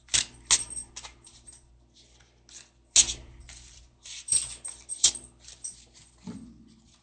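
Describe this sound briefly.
Tarot deck being shuffled by hand, the cards snapping and slapping against each other in faint, irregular sharp clicks.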